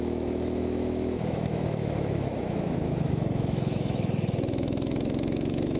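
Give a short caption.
Rental go-kart's small engine heard from on board at race pace: its pitch climbs along each straight and drops back when the driver lifts off for a corner, several times over.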